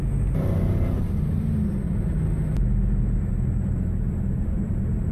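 1998 Camaro's LS1 5.7-litre V8 running at a steady cruise, heard from inside the cabin as a continuous low drone mixed with road noise. There is a brief brighter rise in the engine sound about half a second in.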